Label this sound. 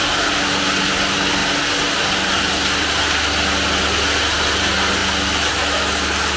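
machinery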